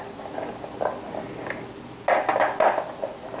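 Handling clicks and knocks as a UTG Model 15 tactical foregrip is worked onto the rail of an airsoft M4 replica: a few light taps, then a quick run of sharper clicks about two seconds in, and another pair near the end.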